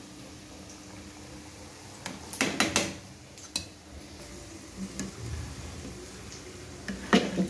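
A metal spoon clinking and scraping against a steel bowl and the pot as soaked basmati rice is spooned into boiling spiced water. A cluster of clinks comes about two and a half seconds in and a single sharp knock near the end, over a faint steady hum.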